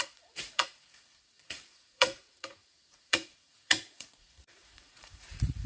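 A series of about eight or nine sharp, irregular knocks or clicks, some with a short ringing tone, spaced unevenly over the first four seconds or so. A low rumble starts near the end.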